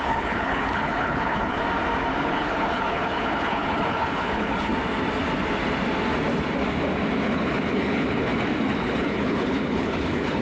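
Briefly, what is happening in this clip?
Long freight train passing close by behind a Class 66 diesel locomotive, its covered steel-coil wagons and tank-container flats rolling past with a steady rumble and clickety-clack of wheels over rail joints.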